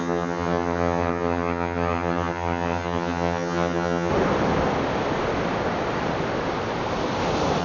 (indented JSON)
{
  "title": "坂里沙灘, Beigan Township - At the beach",
  "date": "2014-10-15 11:43:00",
  "description": "At the beach, Sound of the waves\nZoom H6 +RodeNT4",
  "latitude": "26.21",
  "longitude": "119.98",
  "altitude": "1",
  "timezone": "Asia/Taipei"
}